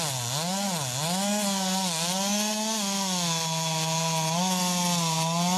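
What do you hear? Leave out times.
Two-stroke chainsaw cutting into a felled tree trunk.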